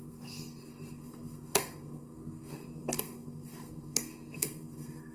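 Cloth wiping over a plastic wall switchboard, with four sharp clicks spread over a few seconds as the rocker switches are pressed under the cloth, over a steady low hum.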